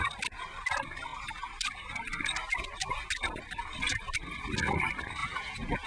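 Water sloshing and splashing against a waterproof action-camera housing at the sea surface: irregular sharp clicks and knocks, with a louder rush of water about four and a half seconds in.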